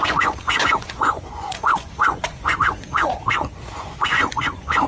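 Toy plastic lightsaber blade swished rapidly back and forth through the air, a short whistling whoosh with each swing, about two or three a second.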